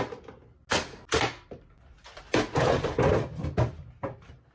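A run of sharp plastic and cardboard knocks from a toy foam-dart blaster and empty tissue boxes being hit, with a louder clatter about two and a half seconds in as the boxes are knocked off their stacked tower.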